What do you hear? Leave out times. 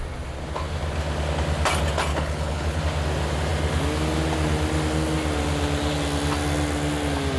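Engines of track-mounted hydraulic auger and post-driving rigs running steadily.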